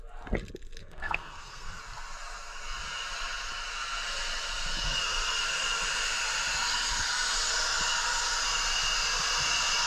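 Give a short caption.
Water heard through an underwater camera during a freedive: muffled bubbling with scattered sharp clicks and knocks.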